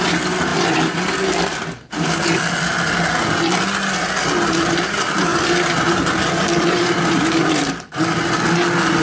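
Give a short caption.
Electric stick (immersion) blender running in a large aluminium pot of cooked red peppers and tomatoes, puréeing them into sauce.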